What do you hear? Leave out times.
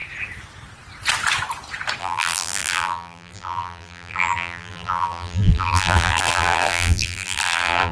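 Water dripping and splashing as a cast net and its rope are hauled in hand over hand from a pond.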